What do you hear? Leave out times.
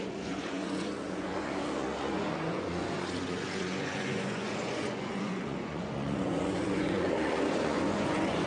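Super truck race trucks' engines running at racing speed around a short oval, several at once.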